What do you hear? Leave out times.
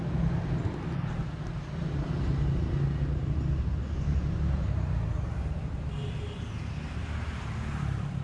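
Road traffic.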